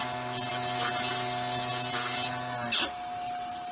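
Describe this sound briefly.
Nova Galaxi DVR wood lathe running.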